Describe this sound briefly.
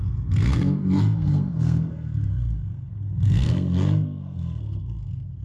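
Ford AU Falcon's engine run loud, blipped in about seven short revs that rise and fall as the car creeps up a driveway, with crackling and scraping bursts on each rev.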